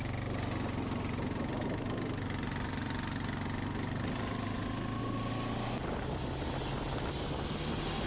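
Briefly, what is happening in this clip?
Honda ATV (four-wheeler) engine running steadily as it is ridden across snow-covered lake ice. It breaks off for an instant late on.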